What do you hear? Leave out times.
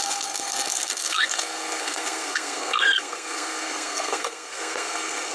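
Wire whisk scraping, clicking and squeaking against a stainless steel saucepan while a flour-and-butter roux is stirred and liquid is whisked in for brown gravy. A thin steady whine comes and goes in the background.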